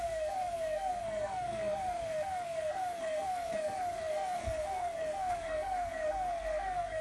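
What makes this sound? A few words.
siren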